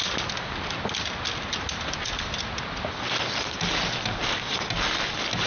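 Tent fabric rustling and crinkling, with scattered light clicks and taps as tent poles are handled and fitted to the tent.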